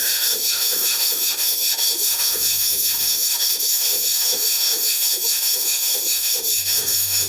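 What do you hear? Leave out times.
Steel chisel bevel rubbed back and forth on a diamond sharpening stone.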